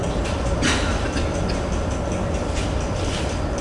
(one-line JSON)
{"title": "berlin, lausitzer str.", "date": "2011-11-06 22:44:00", "description": "backyard, sunday night, some people waiting in front of cinema. end of an unsuccessful night trip to find a place with almost no foreground sounds, but mostly city hum. recorded at expressively high levels.", "latitude": "52.50", "longitude": "13.43", "altitude": "41", "timezone": "Europe/Berlin"}